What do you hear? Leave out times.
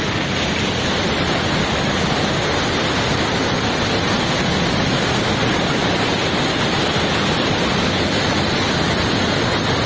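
Muddy flash-flood water rushing down a rocky hillside stream bed, a steady, unbroken rush of noise.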